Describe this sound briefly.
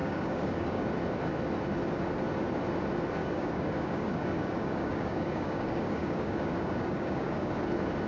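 Airliner cabin noise in cruise: a steady rushing hum with a few faint constant tones, unchanging throughout.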